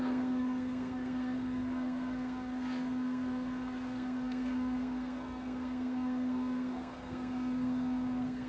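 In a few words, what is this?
ship machinery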